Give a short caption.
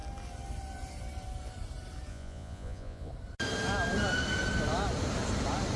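Small FPV drone's electric motors whining over a steady low rumble.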